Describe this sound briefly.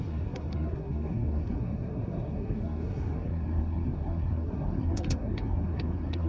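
Car driving at speed, heard inside the cabin: a steady low hum of engine and tyres on asphalt.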